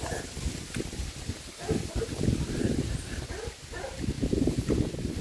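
Walking outdoors with a handheld microphone: irregular wind rumble on the mic and footsteps on asphalt, with faint distant voices.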